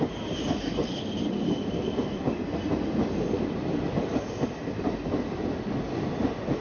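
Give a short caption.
Express passenger train coaches rolling past at speed.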